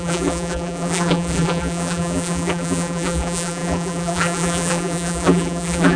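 Footsteps and scattered short knocks of a small group walking over steady outdoor background noise.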